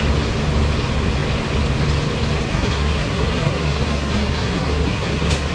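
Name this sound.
rumble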